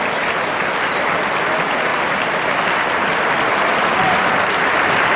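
Arena crowd applauding, a steady wash of clapping that swells toward the end as the long jumper begins her run-up.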